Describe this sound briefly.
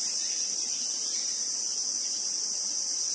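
A steady, high-pitched insect chorus, an unbroken shrill drone that does not change.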